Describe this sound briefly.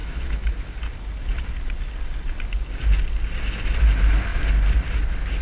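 Wind buffeting a helmet-mounted microphone as a steady low rumble, over mountain-bike tyres rolling on a dirt and gravel trail, with short rattles and knocks as the bike goes over bumps.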